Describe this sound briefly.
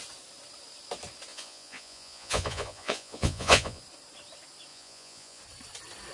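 A few sharp knocks and clatters.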